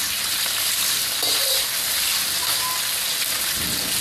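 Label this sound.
frying pork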